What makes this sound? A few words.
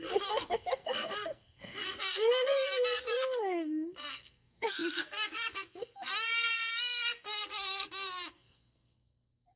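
baby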